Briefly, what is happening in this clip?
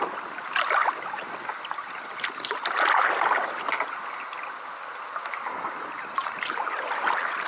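Kayak paddle strokes.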